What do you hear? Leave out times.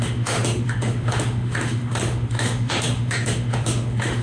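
Tap dancing in patent tap shoes: metal taps striking a hard tiled floor in quick, irregular runs of clicks, unaccompanied.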